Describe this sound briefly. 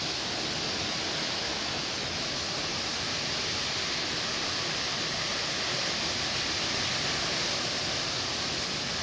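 Hurricane wind rushing through leafy trees.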